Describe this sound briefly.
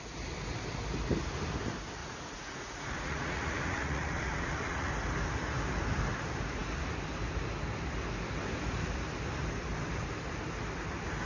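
Steady rushing of wind and the ship's wake on a ferry's open deck, over the low rumble of its engines.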